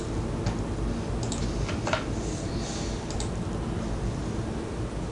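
A handful of separate sharp clicks from a computer mouse and keyboard, spaced out over a few seconds, as a link is copied and pasted, over a steady low background hum.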